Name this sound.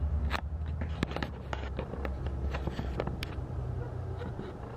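handling noise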